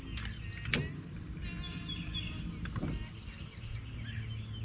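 Small birds chirping and singing, with a quick run of repeated notes about two seconds in, over a low steady rumble. A couple of sharp clicks come through, about one and three seconds in.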